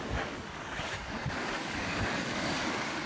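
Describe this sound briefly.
Small sea waves breaking and washing up the beach.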